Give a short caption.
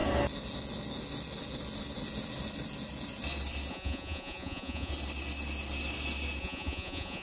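Enamel being polished by machine: a flexible-shaft rotary tool grinds over the cloisonné surface, and later a bench polishing wheel runs against the vessel, with a steady motor hum under the rubbing. The sound changes abruptly several times.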